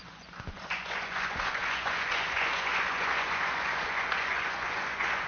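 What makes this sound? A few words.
applause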